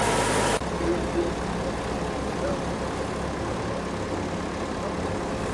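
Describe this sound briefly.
Large bandsaw sawmill blade cutting through a sinker cypress log.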